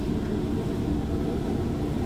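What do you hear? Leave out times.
Shinbundang Line subway train pulling away from a station into the tunnel, heard from inside the train: a steady low rumble of wheels and running gear.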